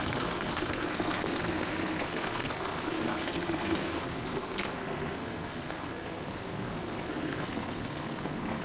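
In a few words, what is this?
stream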